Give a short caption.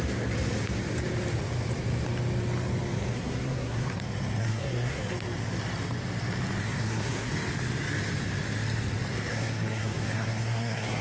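Four-wheel-drive engines working at low speed up a rocky off-road climb.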